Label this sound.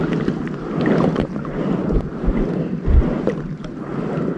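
oars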